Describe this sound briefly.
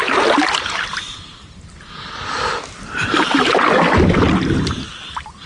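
Kayak paddle strokes: the blade dipping and pulling through the water with splashing and dripping, a few strokes spaced unevenly.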